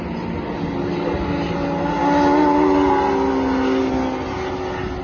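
Classic Mini race car's engine running at high revs as it drives past on the circuit, growing louder to a peak about halfway through and then easing off a little.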